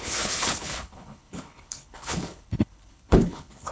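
A cardboard box scraping and rustling as it is slid and turned over on a wooden tabletop, followed by a few soft knocks as it is handled and set down, the loudest a thump about three seconds in.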